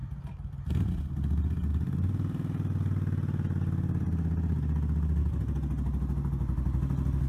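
1987 Suzuki Intruder 1400's V-twin engine running as the motorcycle rides slowly toward the listener. It jumps in loudness about half a second in and grows louder near the end.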